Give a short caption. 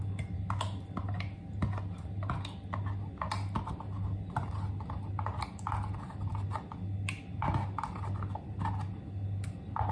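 Scattered light clicks and taps of plastic ingredient cups handled against a glass mixing bowl as ingredients go in, over a low steady hum.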